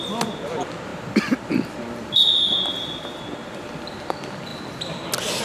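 Futsal ball kicks and bounces on a hard indoor court, a few sharp knocks, with players' voices echoing in the sports hall. About two seconds in, a steady high whistle sounds for about a second.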